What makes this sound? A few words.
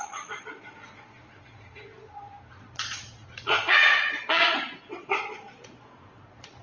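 dog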